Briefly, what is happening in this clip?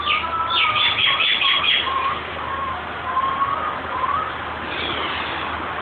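A bird chirping and whistling in the background.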